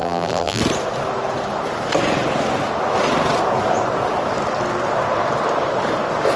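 Four sharp taps and knocks from small birds such as tufted titmice and chickadees landing on and pecking at a bird feeder, the loudest about half a second in, over a steady background hiss.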